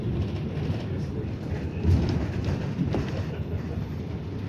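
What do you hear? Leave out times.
Inside the cabin of a moving PAZ Vector Next city bus: steady engine and road rumble.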